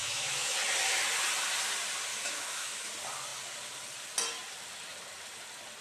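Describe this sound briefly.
Marinated goat meat sizzling as it is tipped from a steel bowl into hot oil in a wok.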